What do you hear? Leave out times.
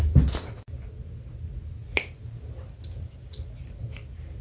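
Metal leatherworking hand tools being picked up and handled on a workbench.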